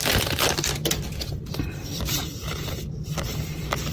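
Foil booster pack wrapper crinkling and tearing as the cards are pulled out of it, loudest in the first second. After that it dies away to a faint rustle and a few light ticks as the cards are handled.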